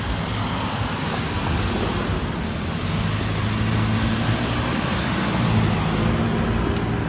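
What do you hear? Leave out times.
Road traffic.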